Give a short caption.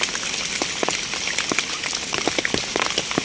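Rain falling steadily, with a soft hiss and many close, separate raindrops tapping irregularly on a surface, in denser clusters now and then.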